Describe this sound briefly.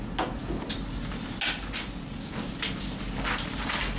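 Scattered small clicks and knocks of a laptop and phone being handled at a desk.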